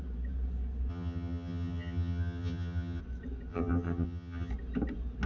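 Steady low rumble of the charter boat's engine running. A few sharp knocks and clatters come about four seconds in and again near the end.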